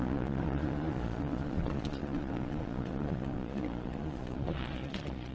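Road and tyre noise of a car on a wet motorway, heard from inside the cabin, easing off a little as the car slows down. A few faint clicks come near the end.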